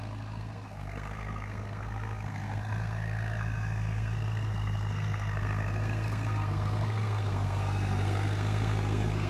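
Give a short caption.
Farm tractor's diesel engine running steadily under load while plowing, with a low hum. It grows gradually louder as the tractor draws near.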